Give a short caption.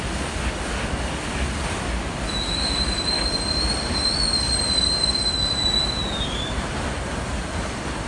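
New York City Subway R68A train rolling slowly through a station without stopping, with a steady rumble.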